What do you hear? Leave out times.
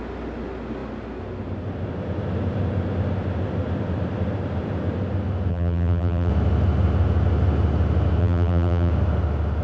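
DF200-7000 diesel-electric locomotive running, its engine drone growing louder.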